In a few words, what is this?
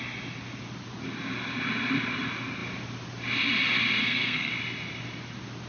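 breathing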